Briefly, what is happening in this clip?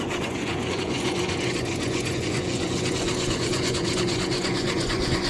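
Baitcasting reel being cranked on a steady retrieve: a continuous whirring buzz of its gears, close up.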